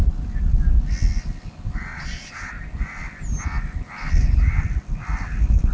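A bird calling in a run of about eight short, harsh calls, over wind rumbling on the microphone.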